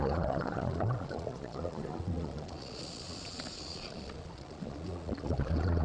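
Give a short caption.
Scuba diver breathing through a regulator underwater: three long rumbling gushes of exhaled bubbles.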